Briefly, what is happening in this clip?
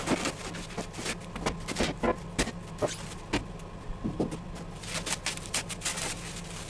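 Plastic stretch wrap crinkling and tearing as it is pulled off sheet-steel machine panels, with irregular crackles throughout and a few sharper knocks as the steel panels are handled and set down on a wooden floor.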